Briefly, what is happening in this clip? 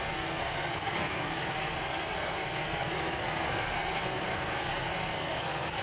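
A truck engine idling: a steady, unchanging engine rumble that holds at the same level throughout.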